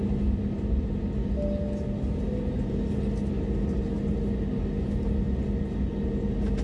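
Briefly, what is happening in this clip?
Cabin noise of an Airbus A321neo taxiing: a steady engine hum over a low rumble.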